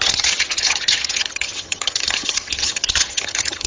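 Foil wrapper of a Pokémon trading card booster pack crinkling and crackling in a dense, irregular run as fingers peel apart its back seam to open it without tearing the pack.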